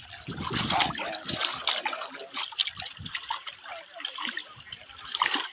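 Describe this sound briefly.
Stream water at a waterfall trickling and splashing.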